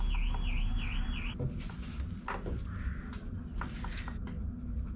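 A high warbling chirp repeating about three times a second, stopping after about a second and a half. Then scattered light clicks and taps as ignition HT leads are handled and laid over the engine, over a steady low hum.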